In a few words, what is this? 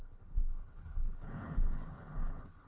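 footsteps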